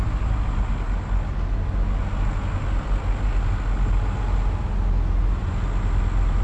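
Diesel engine of a New Holland TM tractor running as it drives slowly past at close range, a steady loud low rumble, with other tractors' engines behind it.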